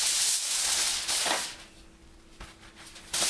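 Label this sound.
aluminum foil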